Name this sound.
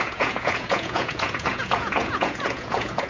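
applause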